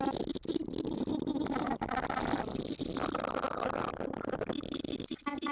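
TipTop Audio Z DSP's Grain De Folie granular card, 'Four Spreaded grains' algorithm, turns a looped recording of a voice counting in Japanese into a dense, smeared wash of overlapping grains, fully wet with stereo spread. The texture shifts in pitch and colour about halfway through.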